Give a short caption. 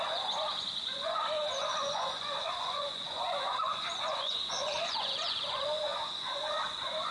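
Pack of beagles baying in chase while running a rabbit, heard from a distance as many overlapping voices with no break. A steady high insect drone runs underneath.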